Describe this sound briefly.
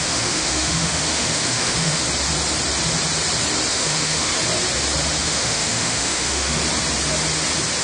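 Waterfall's steady rush, water cascading down a steep rock face, an even hiss with no breaks.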